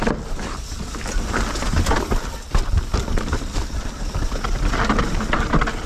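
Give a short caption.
Mountain bike rattling and clattering over a rough dirt trail, with many small knocks and the tyres rolling on the ground. Wind buffets the camera microphone with a constant low rumble.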